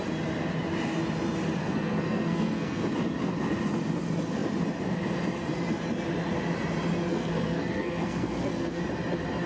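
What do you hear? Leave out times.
Freight cars of a mixed manifest train rolling past close by: a steady loud rumble and clatter of steel wheels on the rails, with a few steady whining tones above it.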